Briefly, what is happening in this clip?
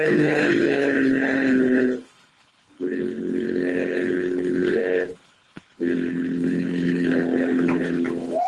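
A man's voice chanting without words: three long, held droning notes, the last ending in a slide up and down in pitch.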